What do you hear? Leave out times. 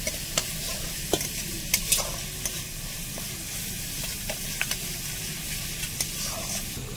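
Onions and cumin frying in hot mustard oil in an iron kadhai.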